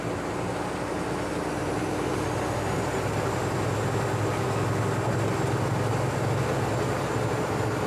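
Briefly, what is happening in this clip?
Mack CH600 truck at highway speed: the diesel engine's steady drone mixed with tyre and road noise.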